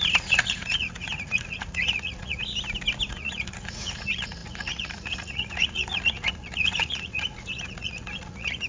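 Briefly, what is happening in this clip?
A crowd of baby chickens peeping nonstop, many short high chirps overlapping, while they peck at feed.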